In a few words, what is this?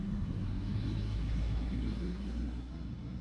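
vehicle engine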